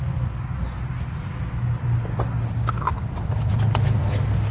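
A few light clicks and handling sounds as the plastic front cover of a Dolphin 130-A spincast reel is fitted and turned onto the reel body, over a low steady hum.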